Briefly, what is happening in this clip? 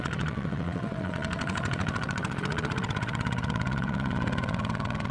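Two-wheel walking tractor's single-cylinder diesel engine running steadily under load as it works the stuck machine and its loaded trailer through mud.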